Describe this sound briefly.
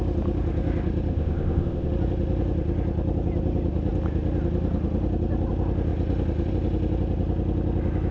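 2018 Yamaha R1's crossplane inline-four, fitted with a Competition Werkes aftermarket exhaust, running at a steady, unchanging pitch.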